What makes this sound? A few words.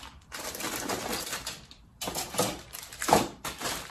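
plastic bag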